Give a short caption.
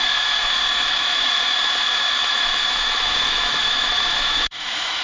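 Small corded electric drill running at a steady speed, its bit stirring liquid in a plastic bucket.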